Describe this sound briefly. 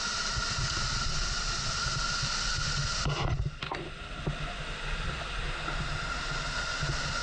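Steady rush of flowing water.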